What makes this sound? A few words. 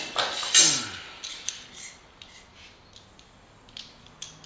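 metal kennel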